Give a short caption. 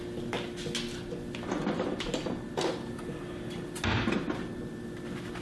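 Objects being handled on a kitchen counter: scattered light clicks and knocks, with two sharper knocks.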